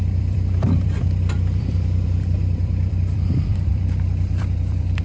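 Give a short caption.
Avant 528 compact loader's diesel engine running steadily at a low, even pitch, with a few brief knocks and clunks.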